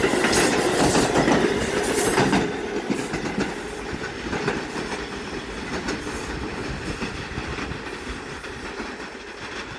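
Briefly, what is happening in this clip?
R179 subway train running past on the next track: a dense rumble and clatter of steel wheels on the rails.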